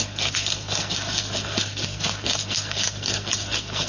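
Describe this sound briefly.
Several knives scraping and scaling whole red fish on banana leaves and wooden chopping blocks.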